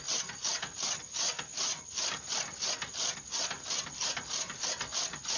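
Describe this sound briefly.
Bull-driven toka chaff cutter chopping green fodder into small pieces, its flywheel blades cutting in a fast, even rhythm of sharp chopping strokes.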